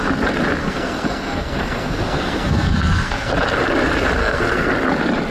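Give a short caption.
Mountain bike riding down a dirt trail: tyres rolling over dirt and rock, with irregular clicks and rattles from the bike over the bumps and wind noise on the microphone.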